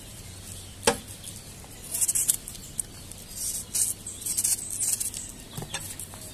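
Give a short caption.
Knife shaving the skin off a yellow yam: irregular short scraping strokes, with a few sharper clicks of the blade.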